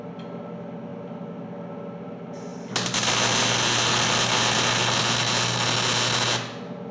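MIG welder arc tack-welding a steel shock mount onto a truck frame: it strikes suddenly about three seconds in, runs steadily for about three and a half seconds, then cuts off.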